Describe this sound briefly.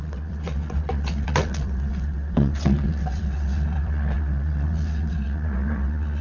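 Steady low hum with scattered light clicks and knocks, typical of handling an object.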